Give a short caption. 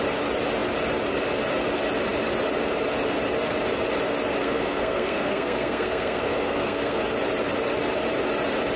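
Hair dryer blowing steadily, an even, unbroken noise with a faint hum, drying a dog's wet coat after its bath.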